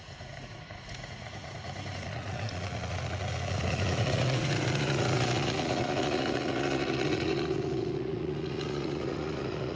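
Valach VM R5-420 five-cylinder 420cc radial engine of a half-scale RC Klemm Kl 25 running in flight on a low pass. It grows louder as the plane approaches, is loudest about halfway through, then eases off as it passes and climbs away.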